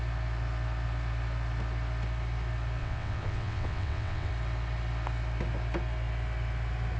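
Steady low machine hum with a hiss over it. A few faint clicks and soft rustles come in the second half.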